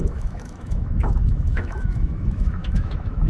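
Wind buffeting the microphone in a steady low rumble, with water lapping and light knocks against the hull of a small metal boat.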